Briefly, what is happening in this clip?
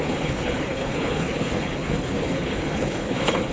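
Metal folding grapnel anchor being handled and opened out: a few light metallic clicks.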